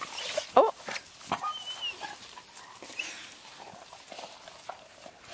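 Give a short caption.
Dogs playing with sticks in the grass.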